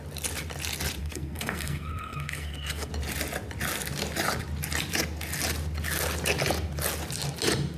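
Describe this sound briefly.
Foamy slime being squeezed and kneaded by hand in a glass dish, giving irregular wet crackles and pops as air pockets in the foam burst.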